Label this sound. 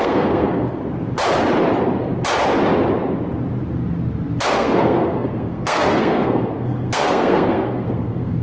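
pistol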